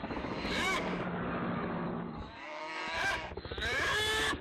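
Cattle mooing about three times in fairly high calls that rise and fall in pitch, over a continuous rough, fluttering noise.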